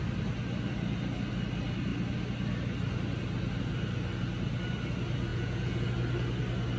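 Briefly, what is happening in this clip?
A steady low machine hum.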